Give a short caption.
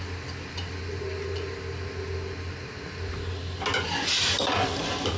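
Simmering masala liquid in a steel pot, a low steady sizzle, as lentils are scraped in from a bowl.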